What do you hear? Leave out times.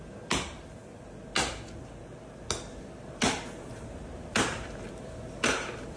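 Meat cleaver chopping through a sheep's head and skull on a wooden butcher's block.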